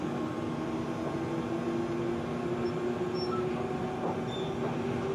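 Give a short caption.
Interior of a Z 8800 (Z2N) suburban electric train's motor car under way: steady rumble of wheels on rail, with the whine of the chopper-controlled traction motors rising slowly in pitch as the train picks up speed. A few sharp clicks from the track are heard.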